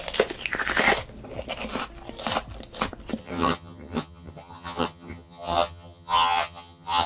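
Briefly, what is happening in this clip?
Whole raw onion being bitten and chewed: crisp, wet crunching that runs on throughout.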